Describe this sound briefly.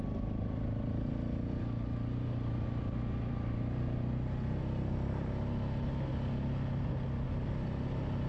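ATV engine running steadily with an even hum while riding along a trail.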